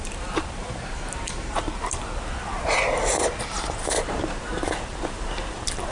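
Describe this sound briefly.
Close-miked eating of bamboo-shoot curry and sticky rice by hand: chewing, wet smacking and sucking mouth sounds in scattered short clicks.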